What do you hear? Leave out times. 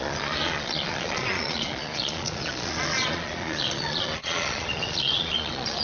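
Assorted birds chirping and calling: many short, high chirps come one after another over a steady low background hum.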